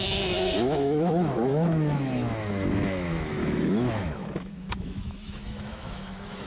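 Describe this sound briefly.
A 65cc two-stroke motocross bike engine revving hard through the gears, its pitch climbing and dropping again and again, over a steady low wind rumble.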